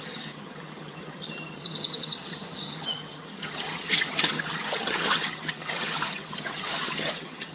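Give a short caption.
Irregular splashing and rustling at the water's edge while a hooked channel catfish is fought on rod and line close to the bank, over a steady outdoor hiss.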